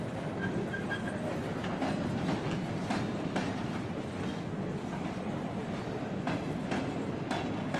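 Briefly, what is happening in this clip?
Gondola cars of a freight train rolling past: a steady rumble of steel wheels on rail, with a constant patter of clicks and clanks as the wheels cross rail joints.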